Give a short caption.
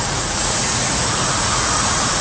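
Insects trilling in one steady, high-pitched, unbroken tone over a faint even hiss.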